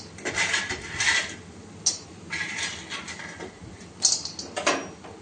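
Hard, dried chana dal adauri pieces scraped off a steel plate and dropped into an aluminium kadhai, giving irregular clinks and clatters of metal. Near the end a metal spatula scrapes and turns them in the pan.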